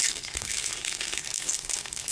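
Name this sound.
card wrappers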